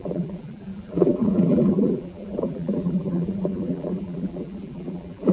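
Recorded rhonchi: low-pitched bubbling, rattling breath sounds heard through both inspiration and expiration, the sign of secretions in the larger airways. Each breath swells louder, about 1 s in and again near the end.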